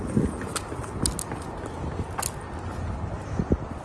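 Footsteps on pavement, irregular hard clicks of shoes striking asphalt, over a steady low outdoor rumble.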